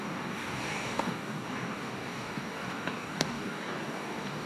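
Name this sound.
tennis ball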